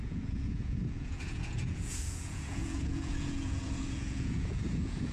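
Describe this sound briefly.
Diesel single-decker buses running and pulling away close by.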